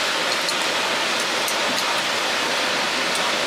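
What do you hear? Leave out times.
Oyster omelettes frying in oil on a large flat griddle, a steady sizzling hiss, with a few light clicks of a metal spatula against the griddle.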